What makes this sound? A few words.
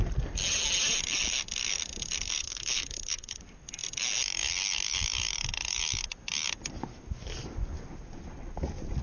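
fishing reel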